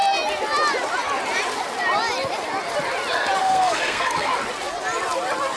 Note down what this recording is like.
A sweltering mid Summer afternoon at the beach. This recording was made while I simply walked the length of the beach, cutting through the middle of the crowd. On the left you will hear children near the beach's edge and those splashing around in the shallow water. On the right are even more crowds of children, creating a claustrophobic atmosphere with one single recording. Tascam DR-07, no real edits.